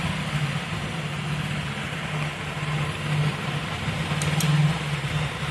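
A machine running with a steady low hum, with two faint clicks about four and a half seconds in.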